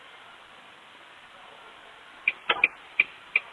Sound effects > Vehicles
A muffled version of the blinker for switching lanes.